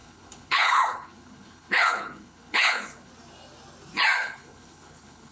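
A dog barking: four loud barks a second or so apart, then a fainter one near the end.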